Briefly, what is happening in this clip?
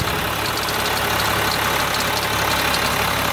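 Caterpillar C7 7.2-litre six-cylinder turbo diesel engine idling steadily.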